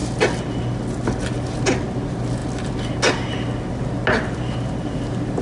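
Kitchen knife dicing raw pigfish fillet on a plastic cutting board: about five sharp, irregularly spaced taps of the blade striking the board, the loudest about three-quarters of the way through.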